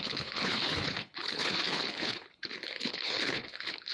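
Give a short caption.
Plastic courier mailer bag crinkling and tearing as it is pried and ripped open by hand, in irregular bursts broken by short silent gaps.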